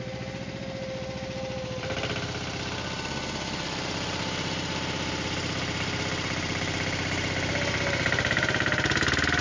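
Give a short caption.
A patpat's single-cylinder diesel engine runs steadily under way, heard from its open cab.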